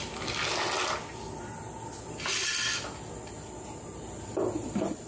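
Macaroni in water in a steel pot on the stove, with a few short bursts of hissing, splashing noise and, near the end, two sharp metallic clinks.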